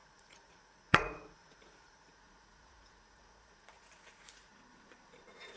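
A single sharp knock of a hard object striking a surface, about a second in, with a short ring after it. A few faint clicks and a brief rustle come near the end.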